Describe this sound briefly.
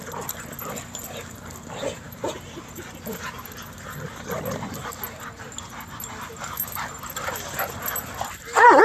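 Dogs playing together.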